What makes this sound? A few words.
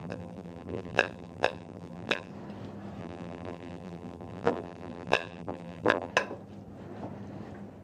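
pepper mill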